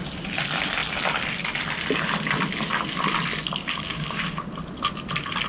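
Water poured from a gooseneck kettle into a plastic cup of instant cappuccino powder: a faint, steady, fizzing trickle.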